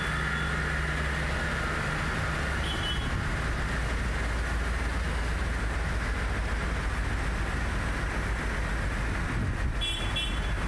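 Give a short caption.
Diesel engines of a slow convoy of large farm tractors running steadily in a city street, a constant low drone.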